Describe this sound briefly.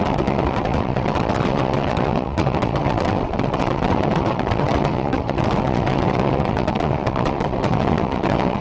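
Aerial fireworks display in full barrage: shell bursts and crackle going off so densely that the bangs overlap into one continuous, very loud rumble with no pauses.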